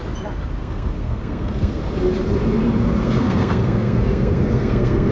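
Carris Remodelado heritage tram, a 1930s-built streetcar, rolling in along the street rails towards its stop. Its rumble grows louder about one and a half seconds in as it draws near.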